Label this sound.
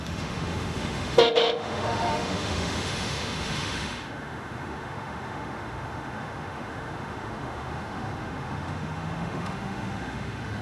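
train horn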